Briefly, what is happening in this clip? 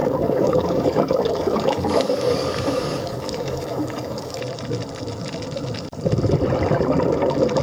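Underwater sound of a scuba diver breathing.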